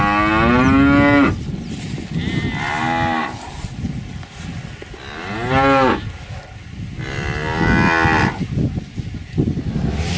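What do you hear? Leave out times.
Cattle mooing repeatedly.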